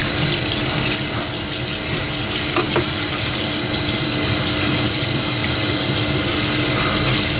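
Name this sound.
water tap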